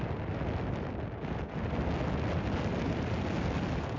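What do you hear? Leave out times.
Wind rushing over the microphone of a speedboat running along a river, a loud steady rush of noise with the boat's motor and water churning beneath it.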